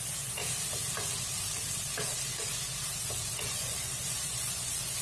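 Chopped vegetables sizzling in hot oil in a nonstick wok as they are stir-fried with a wooden spatula, with a few light knocks of the spatula against the pan.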